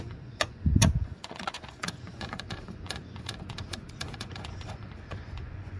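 Screwdriver turning a screw out of a metal bracket on a TV/VCR chassis: a run of small, irregular clicks and ticks of metal on metal, with a dull thump about half a second in.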